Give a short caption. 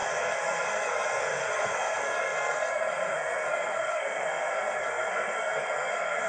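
Craft heat tool (embossing heat gun) running steadily: a constant rush of hot air with a steady motor whine. It is heat-setting a puffy texture medium on a chipboard piece.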